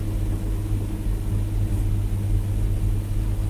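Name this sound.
rumble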